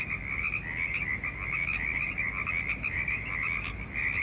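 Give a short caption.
A chorus of many frogs calling at once, their high-pitched croaks overlapping into a continuous din without a break.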